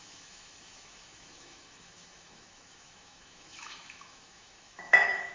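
Steel kitchen utensils being handled: a short scrape, then one sharp metallic clink about halfway through that rings briefly and is the loudest sound.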